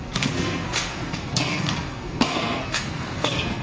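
Screen re-stretching clamps being closed one after another on mesh fabric: about six sharp clacks as the clamp heads and levers are pressed down in turn.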